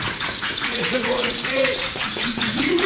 Wyspa Sobieszewska, Gdańsk, Poland - Orkiestra Hałasów